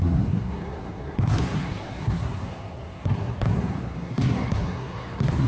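Basketballs bouncing on a hard indoor court, about six sharp thuds at uneven intervals, each ringing on in the echoing hall.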